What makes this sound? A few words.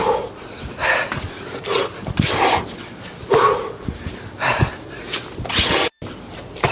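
breathing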